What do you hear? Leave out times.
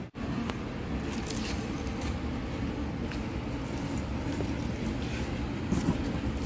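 Rustling and light knocks of a cardboard box's flaps being pushed open by hand, over a steady low room hum.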